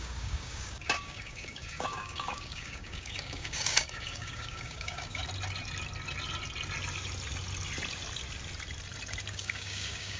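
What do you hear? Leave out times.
Cooking oil poured in a thin stream into a metal pan set over a wood fire.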